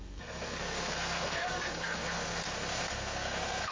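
Roadside ambience: a vehicle engine running steadily with traffic noise, faint voices in the background and two sharp clicks about two and a half and three seconds in.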